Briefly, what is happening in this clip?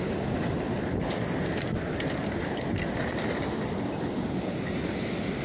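Steady rushing noise of wind and sea at the microphone.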